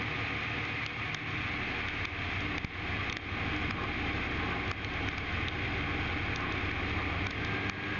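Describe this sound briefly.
Zenair CH 701 light aircraft's engine and propeller running steadily in flight, heard from inside the cabin.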